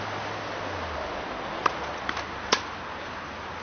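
Tennis ball being hit on an outdoor hard court: three sharp pops within about a second, around two seconds in, the last one the loudest, over a steady background hum.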